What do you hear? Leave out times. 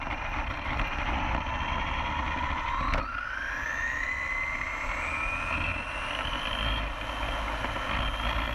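Radio-controlled car driving fast on asphalt, heard from a camera mounted on it.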